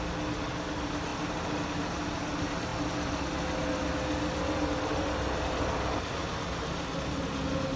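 Hyundai Santa Fe Sport's engine idling steadily, a low rumble with a steady hum.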